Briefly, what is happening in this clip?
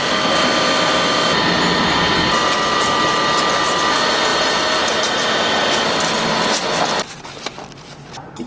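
Egg grading and packing machinery clattering steadily as eggs rattle along roller conveyors, with a few steady machine tones running through the clatter.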